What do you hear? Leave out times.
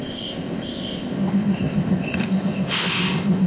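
A 1940s PCC streetcar approaching on its rails, a low pulsing hum that grows steadily louder as it nears.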